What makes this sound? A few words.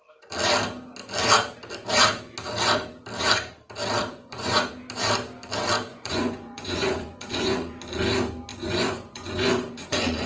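metal file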